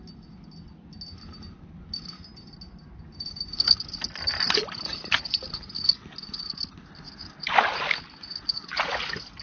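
A hooked black bass splashing and thrashing in the water of a narrow gap between concrete breakwater blocks. There is smaller splashing about three and a half to four and a half seconds in, then two strong splashes about seven and a half and eight and a half seconds in.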